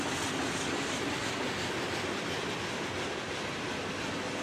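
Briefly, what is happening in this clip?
Freight cars of a mixed freight train (covered hoppers and boxcars) rolling past close by, steel wheels rumbling and clacking on the rails, steady and loud throughout.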